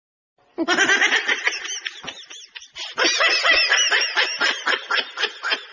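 A man laughing hard in quick repeated ha-ha pulses. It starts about half a second in, breaks off briefly about halfway, then goes on.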